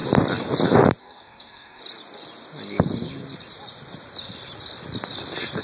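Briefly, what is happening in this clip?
Outdoor courtyard ambience with faint birds chirping, broken by a few bumps and clicks of the phone being handled.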